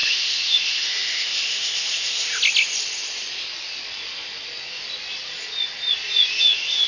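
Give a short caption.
Forest insect chorus, a dense, steady, high shrill drone.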